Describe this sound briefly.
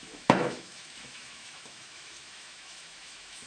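A plastic server taps and scrapes against a ceramic baking dish as a piece of baklava is worked loose and lifted out. A few light clicks come early.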